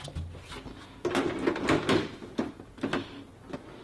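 Sheet-metal side panel of a desktop PC case being fitted and slid shut: a quick cluster of knocks and rattles about one and a half seconds in, then a few lighter clicks.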